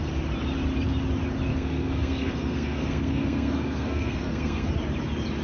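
Street traffic: cars driving slowly past with a steady low engine hum.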